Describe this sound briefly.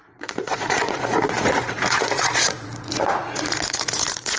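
Foil wrapper of an Absolute Football trading-card pack crinkling and tearing as it is opened.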